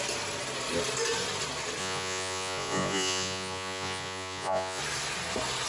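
Marinated chicken strips frying in a hot pan with cooked onion, a steady sizzle. Several sharp knocks, the loudest about two and a half seconds in, as a metal bowl and a wooden spoon strike the pan while the meat is tipped in and stirred.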